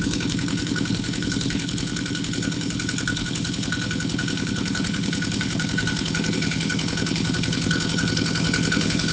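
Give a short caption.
Two-wheel walking tractor's single-cylinder diesel engine running steadily under load while tilling.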